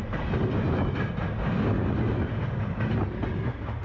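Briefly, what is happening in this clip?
Freight train cars rolling past at close range: steel wheels rumbling loudly on the rails, with a repeating clickety-clack as the wheel trucks pass over the rail joints.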